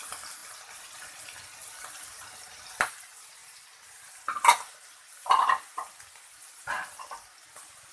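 Peas, chicken and potato frying in oil in a wok, a steady soft sizzle. A few sharp clicks and knocks come in the middle, the loudest at about four and a half and five and a half seconds in.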